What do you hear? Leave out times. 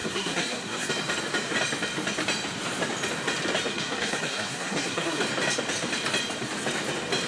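Steel coal gondolas of a long freight train rolling past, with a steady rumble and rapid clickety-clack of wheels over rail joints.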